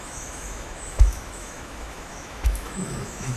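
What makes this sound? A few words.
body slaps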